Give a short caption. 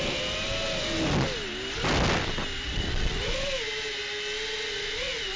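The brushless motors and propellers of an FPV quadcopter run on a 4S battery with a steady whine.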